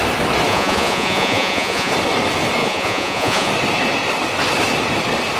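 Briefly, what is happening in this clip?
A JR Freight container train hauled by an EF210 electric locomotive passing at speed.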